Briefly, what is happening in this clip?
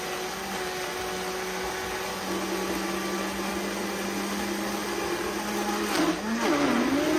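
Countertop blender motor running at high speed, puréeing tomatoes, onion, ginger and garlic with no water added.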